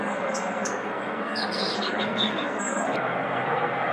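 Steady, loud noise of a rescue helicopter's engine and rotors. Small birds chirp high above it through the middle.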